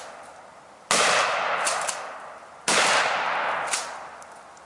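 Two shots from a 12-gauge Mossberg Maverick 88 pump-action shotgun, about two seconds apart, each trailing off over about a second and a half. Short clacks follow each shot, as the pump is worked.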